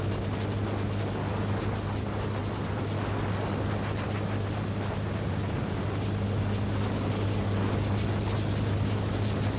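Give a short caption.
An engine running at a steady speed, a constant drone with a low hum, with wind buffeting the microphone.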